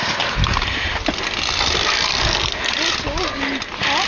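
Downhill mountain bike clattering and rattling over rocks and roots at speed: tyres hitting stones, with the chain and frame knocking. There is a rumbling undertone and a stream of sharp clicks.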